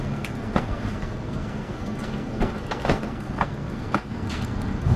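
Plastic crates of live loaches knocking and scraping as they are set down and handled, several sharp knocks over a steady low mechanical hum.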